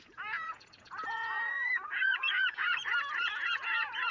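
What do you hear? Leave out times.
Gulls calling.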